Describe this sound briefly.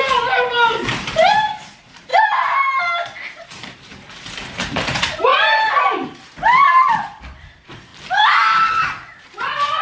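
Young women screaming and squealing in a string of high cries whose pitch slides up and down, in disgust at a stink bomb's smell.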